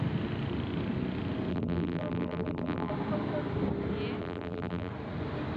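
Steady rumbling engine and road noise of a vehicle driving along a street, heard from on board.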